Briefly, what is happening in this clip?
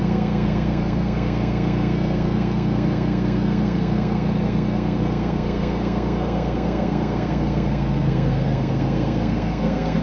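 Petrol cylinder lawn mower engine running steadily with a scarifier cassette fitted.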